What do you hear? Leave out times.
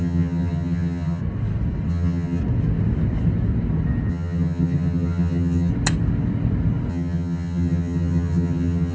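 Steady low roar of an Airbus A380's Rolls-Royce Trent 900 engines at takeoff power, heard inside the cabin, as the jet climbs out after takeoff. A few faint clicks stand out over it.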